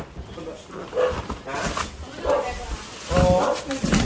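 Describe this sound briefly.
Voices with the rustle of plastic-wrapped goods and light knocks of items being handled in a cardboard box.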